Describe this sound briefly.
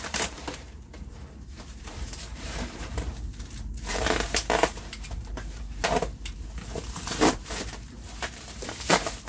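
Plastic bubble wrap being pulled, unrolled and crumpled by hand, giving irregular rustling and crinkling with occasional louder crackles.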